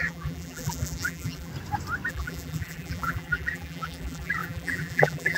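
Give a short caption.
Grey francolins calling softly and faintly.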